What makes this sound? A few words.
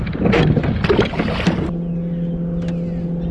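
boat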